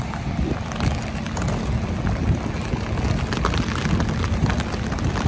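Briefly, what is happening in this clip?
Rain falling, with scattered sharp drop hits over a steady low rumble.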